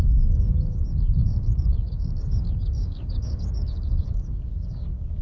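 Eurasian skylark singing: an unbroken stream of rapid, high chirps and trills, over a steady low rumble.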